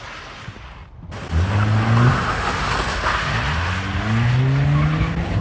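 Chevrolet Cobalt coupe sliding in circles on wet pavement, its tyres hissing through the water while the engine revs, climbing in pitch twice. There is a brief drop-out about half a second in.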